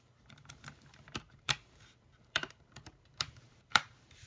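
Irregular sharp clicks and snaps of a Covrware Aegis phone case being pressed and levered over the edge of a ZTE Grand X4 phone. There are several clicks spread across a few seconds, the loudest about four seconds in. The case is a very tight fit.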